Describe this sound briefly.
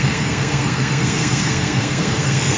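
One-colour flexo label printing and varnishing machine running, a steady mechanical hum with a constant hiss of rollers and drive.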